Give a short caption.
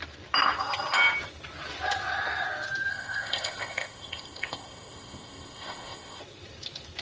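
Hands squeezing wet grated coconut in a plastic basin to press out the coconut milk, with liquid dripping and splashing back into the basin.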